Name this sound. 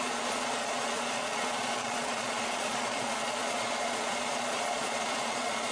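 hair dryer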